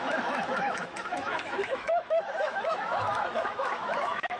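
Large audience laughing in a hall, many voices overlapping in chuckles and chatter, with scattered sharp claps.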